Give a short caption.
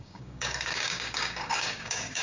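Metal parts and hand tools clinking, scraping and rattling as brass valves and copper pipe are handled and fastened to steel strut channel, with ratchet-like clicking.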